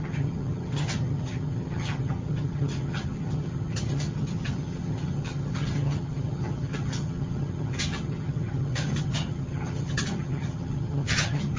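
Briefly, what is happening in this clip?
A steady low hum throughout, with faint, irregular small ticks and scratching from slow push-ups on a foam exercise mat.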